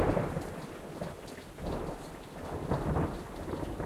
Lightning & Thunder
Some cool thunderstorm sounds I recorded from my appartment window.